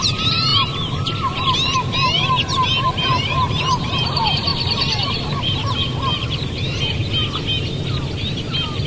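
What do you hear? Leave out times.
Chorus of many migrating birds: a dense, continuous high twittering of small birds.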